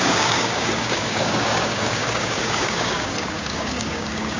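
Small waves washing and lapping over a rocky shoreline, a steady wash of water, with a faint low hum underneath and a single sharp click about three seconds in.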